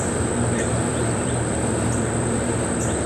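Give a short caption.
Steady high-pitched insect chorus, typical of crickets, holding one pitch without a break.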